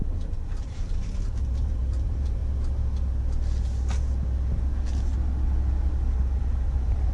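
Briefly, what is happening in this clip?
2004 Chevrolet SSR's 5.3-litre V8 and tyres heard from inside the cabin while driving: a steady low rumble with scattered light clicks and knocks.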